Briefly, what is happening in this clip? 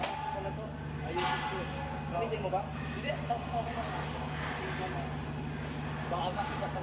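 Steady low machine hum, with indistinct voices and a few short knocks.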